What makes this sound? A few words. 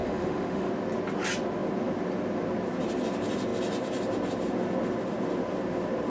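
pastel pencil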